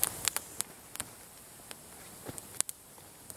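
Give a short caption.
Small campfire of twigs and split wood burning, crackling with irregular sharp pops and snaps.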